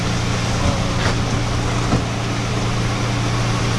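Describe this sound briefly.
A vehicle engine idling with a steady low hum, heard from inside a car with its side window open.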